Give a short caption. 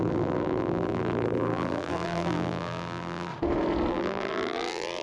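Ford Mustang GTs' 5.0-litre V8s accelerating away one after another, the exhaust rising in pitch as each car pulls off.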